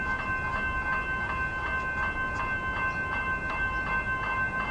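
Level crossing warning bells ringing in a steady, even rhythm as a Comeng electric train approaches, with the train's low rumble underneath.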